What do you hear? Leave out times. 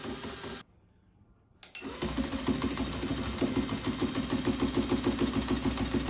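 Small electric motor and plastic gearbox of a dancing gorilla toy, overdriven from a bench DC power supply at 10 to 25 volts, whirring and rattling as it swings the toy's arms.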